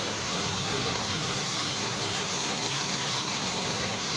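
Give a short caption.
Steady, loud industrial machinery noise in a blast furnace cast house: an even wash of noise with a faint steady hum underneath, unchanging throughout.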